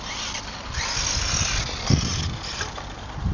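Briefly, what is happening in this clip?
Radio-controlled Tamiya Holiday Buggy driving on hard snow: its motor and gears whine, rising and falling as it speeds up and slows, over a hiss that swells and fades.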